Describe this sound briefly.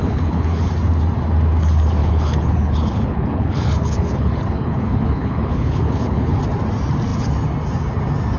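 Axial SCX24 Deadbolt 1/24-scale micro RC crawler driving over dirt and rocks, its small electric motor and geartrain running steadily with scattered small clicks and scrapes from the tires on the rock.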